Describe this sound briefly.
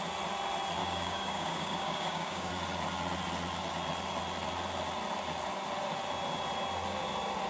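Bosch electric chainsaw cutting a pine log.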